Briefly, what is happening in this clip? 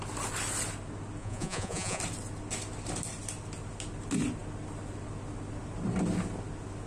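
Handling noise of a DJI Mini 2's plastic remote controller and a foam-lined hard carrying case being packed.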